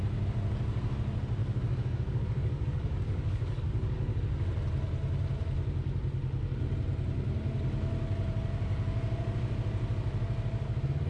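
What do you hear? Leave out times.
Side-by-side UTV engine running steadily, its pitch drifting up and down with the throttle.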